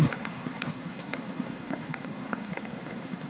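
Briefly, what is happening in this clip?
Four duck quacks in a quick, even series.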